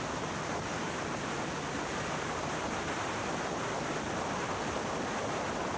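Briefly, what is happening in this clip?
Heavy wind rush over the microphone of a track car at speed. The engine note is faint beneath it, its pitch rising and falling as the car accelerates and slows.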